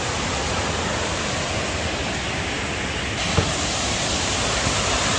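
Water rushing over the limestone cascades of Kuang Si Falls, a steady full rush with one short soft knock a little past halfway.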